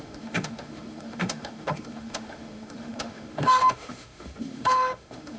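Sewing machine stitching slowly in short runs with a quilting applique stitch: a low motor hum with needle clicks, broken by three short tones, one right at the start and two around three and a half and four and a half seconds in.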